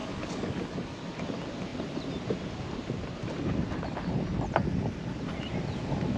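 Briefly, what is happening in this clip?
Wind buffeting the microphone while an electric golf cart rolls over grass: a low, uneven rumble with a few faint knocks.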